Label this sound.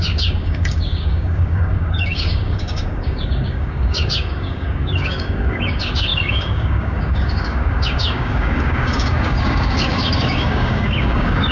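bird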